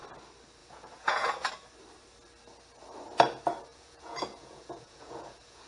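Ceramic plates and bowls clattering and knocking against each other and the countertop as they are handled. A cluster of clatters comes about a second in, the loudest sharp knock about three seconds in, then a few lighter clinks.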